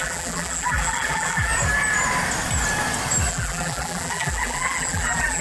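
Roosters crowing, several drawn-out calls of about a second each, with faint high chirps of small birds and a low rumble underneath.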